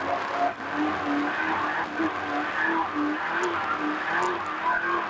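Racer Engineering race engine in an off-road race truck running hard at speed, heard from inside the cab. Its pitch rises and falls repeatedly, with a brief dip in level near the start.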